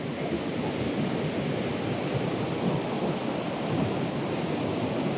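Small waterfall and mountain stream running over rocks: a steady, even rush of falling and flowing water.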